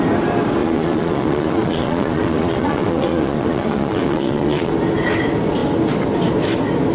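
Steady, loud rumbling background noise with faint voices, and a few sharp clicks in the second half.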